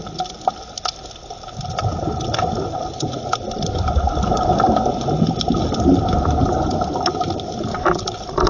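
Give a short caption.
Underwater sound of a scuba diver breathing through a regulator.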